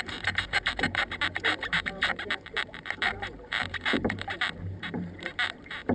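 Canoe paddles dipping and pulling through the water, with many small splashes and drips and water lapping at the canoe hull.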